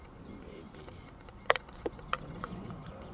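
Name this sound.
woodland ambience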